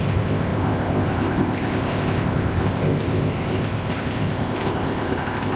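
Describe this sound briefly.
Police motorcycle engines running on a city street under the steady drone of a helicopter overhead.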